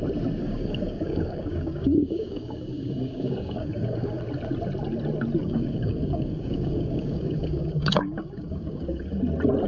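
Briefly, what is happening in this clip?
Underwater sound of scuba divers' exhaled bubbles bubbling and gurgling.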